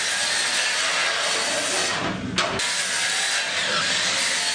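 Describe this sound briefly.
Power miter saw starting up and crosscutting a wooden board, likely oak: a loud motor whine with the noise of the blade in the wood.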